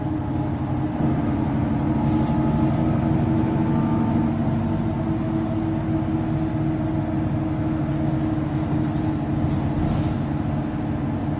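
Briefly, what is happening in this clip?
A 2004 Mercedes-Benz Citaro city bus driving, heard from on board: its diesel engine and drivetrain drone steadily with a couple of held tones.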